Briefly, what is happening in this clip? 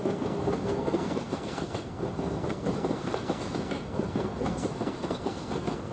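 Covered hopper cars of a freight train rolling past close by: a steady, loud rumble of steel wheels on the rails, with brief high squeals a few times.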